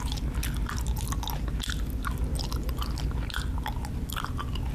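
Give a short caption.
Close-miked chewing of sour gummy worms: biting and mouth sounds made of many short sharp clicks and smacks, loudest in a cluster late on, over a steady low hum.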